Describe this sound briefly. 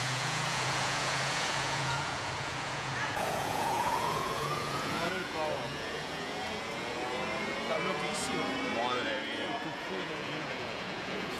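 Ford Puma Rally1 car's turbocharged four-cylinder engine running at low revs.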